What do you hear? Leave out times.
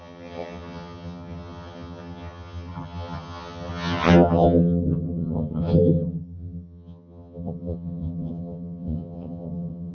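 Wind and sea-surface water noise on a camera held at the waterline.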